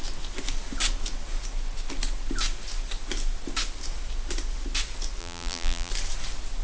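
Hand-pump spray bottle spritzing onto a freshly shaved scalp: several short hissing squirts about a second apart, each with a small click of the pump.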